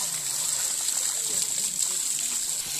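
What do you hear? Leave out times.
Water spraying while a tractor is washed down, a steady hiss.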